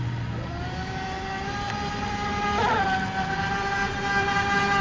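Radio-controlled scale model boat's motor whining at speed, rising in pitch over the first few seconds, dipping briefly about three seconds in and then holding steady, with the hiss of spray off the hull.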